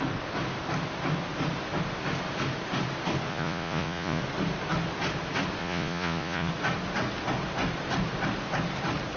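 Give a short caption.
Narrow-gauge K-36 2-8-2 steam locomotive working steam.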